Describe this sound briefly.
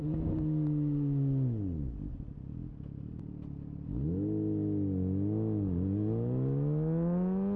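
Kawasaki Ninja H2's supercharged inline-four engine running under way, its note rising and falling with the throttle.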